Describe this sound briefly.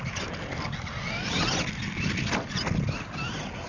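Radio-controlled monster truck driving hard across loose dirt, its motor whine rising and falling in pitch as the throttle is worked and the tyres scrabble in the dirt.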